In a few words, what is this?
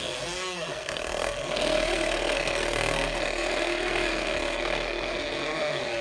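engine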